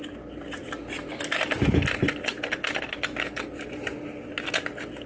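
Hard plastic multimeter case clicking and creaking as its halves are pried apart by hand: a run of small irregular snaps and clicks, with a couple of dull bumps about one and a half seconds in.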